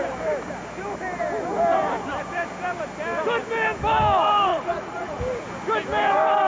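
Several voices shouting and calling out over one another from the sideline, loudest about six and a half seconds in, with a brief low thump about halfway through.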